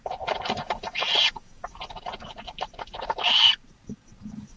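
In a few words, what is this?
barn owl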